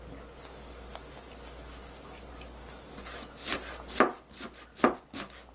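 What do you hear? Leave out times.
Ceramic kitchen knife mincing green onion on a plastic cutting board.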